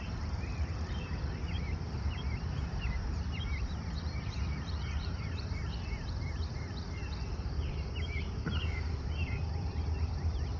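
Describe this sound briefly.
Rural dawn ambience: many short bird chirps over a steady high drone of insects, with a low hum underneath.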